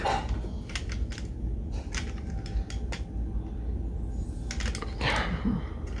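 Irregular small clicks and taps of hands handling a Jada Toys Lamborghini Veneno toy car, turning it over with its doors swung open.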